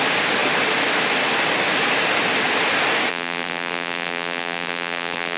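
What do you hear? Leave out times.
Small waterfall pouring into a plunge pool: a steady, unbroken rush of falling water.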